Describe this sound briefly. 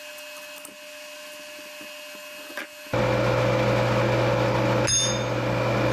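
Steady hum and hiss of workshop machinery.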